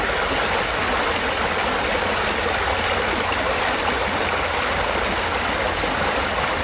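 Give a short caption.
Shallow rocky stream flowing over and around boulders: a steady, even rush of water.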